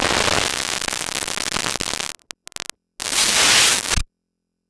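Harsh, heavily distorted and clipped noise at full loudness, like blasted static, cutting out abruptly twice and flickering briefly in between.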